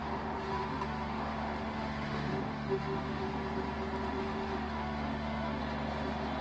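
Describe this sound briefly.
Kubota BX23S subcompact tractor's three-cylinder diesel engine running steadily at working speed, driving a Land Pride 48-inch rotary brush cutter through tall grass.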